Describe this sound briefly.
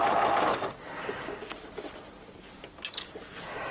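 Pfaff electric sewing machine stitching a seam through layered fabric with its zipper foot.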